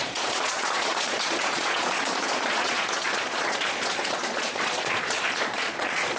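Audience applauding: dense clapping that builds slightly about half a second in and carries on steadily.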